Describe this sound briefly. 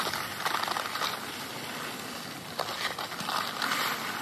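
Dry bagged concrete mix pouring from a paper sack into a post hole with a gritty hiss and crackle, while a long-handled tool scrapes and jabs in the hole. The pouring and scraping come in uneven spurts.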